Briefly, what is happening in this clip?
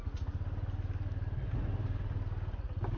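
A motorcycle engine running at a steady pace as it is ridden along a rough dirt road, a low drone with a few knocks from the bumps.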